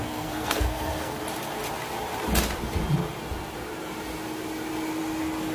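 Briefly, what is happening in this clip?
ILIFE A4s Pro robot vacuum running: a steady motor and suction hum with a faint even tone, broken by a few short knocks and clicks.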